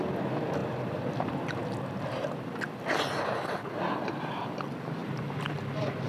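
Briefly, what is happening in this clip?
Close-miked chewing and mouth sounds.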